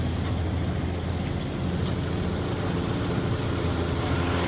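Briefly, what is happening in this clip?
Outboard motor of an aluminum jon boat running steadily at cruising speed.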